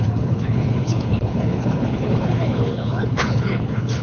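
Running noise of an Odakyu 30000 series EXE Romancecar heard inside the passenger cabin: a steady low rumble of the train moving along the track, with one sharp click near the end.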